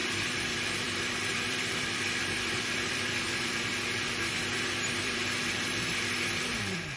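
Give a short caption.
Small electric motor of a miniature toy concrete mixer running, a steady whirring hum as it turns the tin-can drum.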